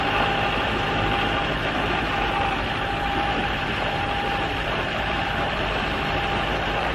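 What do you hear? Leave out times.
Mahindra utility tractor's diesel engine running steadily while the front-end loader raises its bucket toward full height.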